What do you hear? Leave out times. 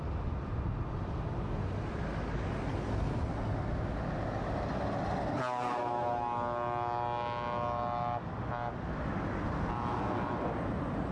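Heavy trucks driving past close by, including a Scania R520 V8.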